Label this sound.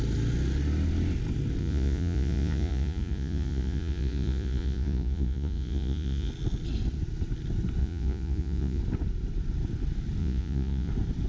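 motorcycle engine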